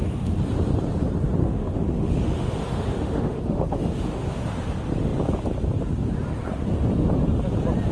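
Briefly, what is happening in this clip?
Wind buffeting the microphone over small waves breaking and washing up a sandy beach, a steady rushing with a heavy low rumble.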